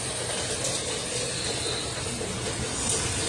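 Steady rain falling, with water streaming and dripping off the edge of a corrugated roof, and a single sharp tap about two and a half seconds in.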